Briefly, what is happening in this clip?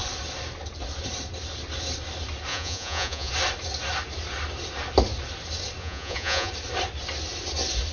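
Wooden spoon stirring a sticky granola mix of oats, nuts and dried fruit in a large stainless steel mixing bowl: repeated scraping and rubbing strokes.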